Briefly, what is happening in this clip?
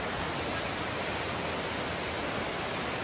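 Small rocky waterfall: water rushing and splashing down several cascades over rock, a steady, even sound of falling water.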